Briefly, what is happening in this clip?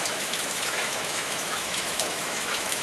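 Steady rain falling, with many individual drops ticking on surfaces close by.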